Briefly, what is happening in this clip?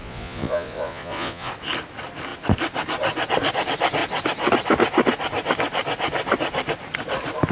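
Folding hand saw cutting through a branch of dead-standing hardwood with quick, even back-and-forth strokes, in three spells with short pauses between them. A few sharp knocks stand out among the strokes.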